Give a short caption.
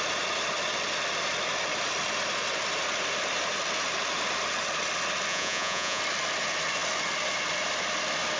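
Tracked tractor's engine running steadily, with a continuous mechanical drone and whine.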